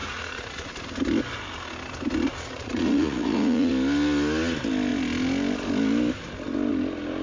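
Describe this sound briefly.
Enduro dirt bike engine revving hard in repeated bursts as it is worked along a slippery trail.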